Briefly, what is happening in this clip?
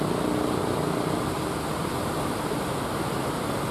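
A steady boat-engine drone over a continuous wash of surf and wind noise.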